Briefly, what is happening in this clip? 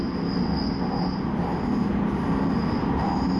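Hokuetsu Express electric train heard from inside the car, running on a curve: steady rumble of wheels on rail, with a high wheel squeal that comes and goes.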